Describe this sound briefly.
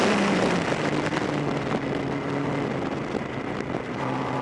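Formula Ford race car's engine heard onboard from behind the driver, its pitch climbing steadily under acceleration and dropping sharply several times as the driver lifts, brakes and shifts for corners.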